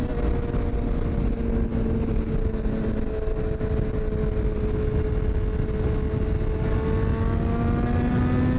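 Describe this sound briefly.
BMW S1000R inline-four engine running at highway cruising speed under heavy wind and road rush.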